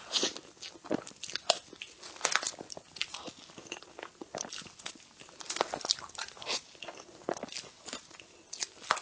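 Close-miked eating of a soft, creamy cheese-cream cake: irregular wet mouth smacks and clicks as large spoonfuls are taken and chewed, with a metal spoon scooping and scraping in a plastic tub.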